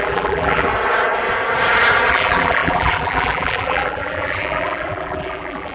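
Radio-controlled scale Saab Viggen model jet flying overhead, its engine making a steady whine. The pitch bends up and down as the model passes, and the sound fades somewhat near the end before building again.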